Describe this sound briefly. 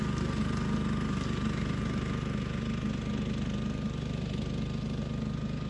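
Billy Goat hydraulic walk-behind brush hog running steadily as it is pushed through tall brush and weeds, its engine note carrying a steady high whine.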